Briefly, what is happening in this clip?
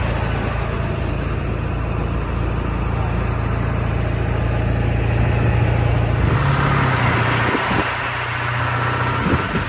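A vehicle driving slowly along a gravel quarry road, heard from inside: steady engine and road noise.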